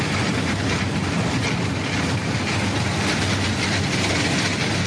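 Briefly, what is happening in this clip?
Miniature ride-on Shinkansen train running along its narrow-gauge track, a steady rattle of wheels on the rails.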